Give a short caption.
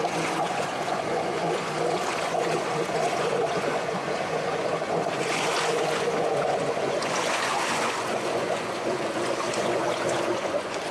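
Speedboat outboard motor running past at speed.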